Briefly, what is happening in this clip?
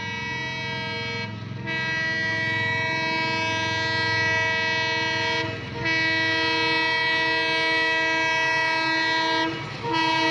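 WDM-3A diesel locomotive's horn sounding long, steady blasts, broken by a few short gaps, as the train approaches at speed. The horn grows louder over the rising rumble of the engine and wheels.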